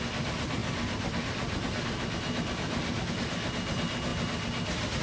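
SNCF 141 R Mikado steam locomotive, oil-fired, running at speed, heard from its cab as a steady, even din with no single event standing out.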